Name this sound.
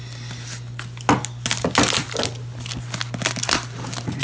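plastic wrap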